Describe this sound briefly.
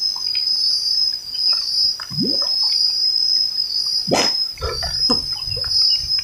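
Steady high-pitched drone of a calling animal chorus around a flooded pond.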